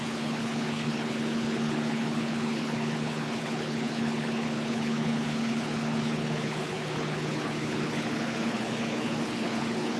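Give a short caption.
Steady drone of running machinery: a constant airy rush over a low hum made of several steady tones.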